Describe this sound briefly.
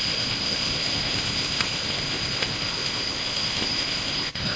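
Squid sizzling as it cooks on a hot slab over a wood fire, a steady hiss with a few scattered crackles. A steady high-pitched tone runs through it.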